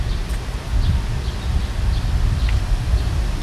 zeitraumexit, Mannheim - Kazimir Malevich, eight red rectangles
street cleaning machine, poor dog, 11 in the morning and they drink to life